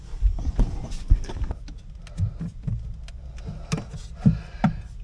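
Water maker hoses and fittings being handled and reconnected by hand: scattered knocks, clicks and rubbing of hose against fittings, with a low rumble beneath.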